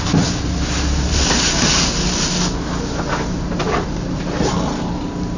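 Croquettes deep-frying in hot oil: a steady sizzle, with a sharp click of a utensil about half a second in.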